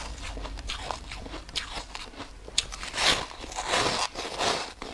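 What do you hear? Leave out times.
Close-miked biting and chewing of blocks of shaved ice with dried rose petals: a steady run of crisp, irregular crunches and crackles.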